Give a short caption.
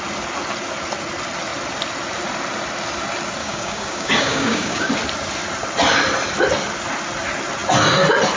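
Hot oil in a pot sizzling steadily as fries deep-fry, broken by about six short, sudden louder sounds.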